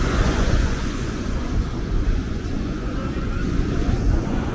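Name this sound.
ocean waves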